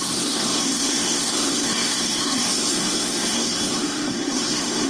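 Steady hiss of background noise, even throughout with no distinct events.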